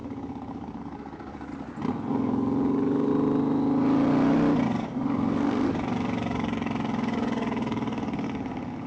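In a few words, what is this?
motorcycle engine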